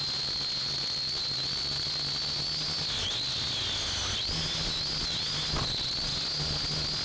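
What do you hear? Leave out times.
UDI U818A-1 quadcopter's four small electric motors and propellers whining, recorded very loud by its onboard camera.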